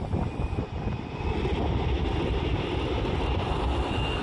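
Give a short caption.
Airbus A320-family airliner landing, its jet engines giving a steady low rumble.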